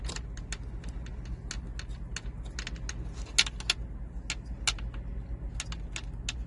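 Irregular small metallic clicks and rattles as a nut is spun by hand onto a threaded terminal stud and the wire leads are handled, with a few sharper clicks around the middle. A steady low hum runs underneath.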